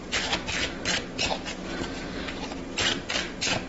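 A deck of tarot cards being shuffled hand to hand: faint, quick card rustles in two runs, with a lull of about a second and a half in the middle.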